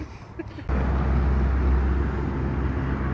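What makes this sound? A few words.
traffic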